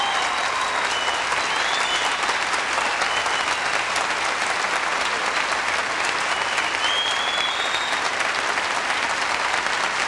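A large audience applauding, with dense, steady clapping throughout.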